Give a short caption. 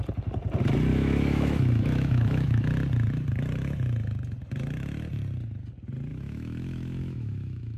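Arctic Cat DVX 250 quad's single-cylinder four-stroke engine revving up and falling back several times as it is ridden, with gravel scraping and clattering under the tyres.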